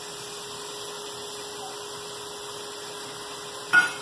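A steady hiss with a faint steady hum under it, and one short knock near the end.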